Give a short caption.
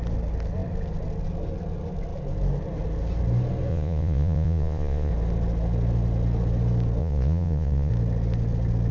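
Diesel engine of a Peterbilt 379 truck, heard from inside the cab while it drives on a dirt haul road.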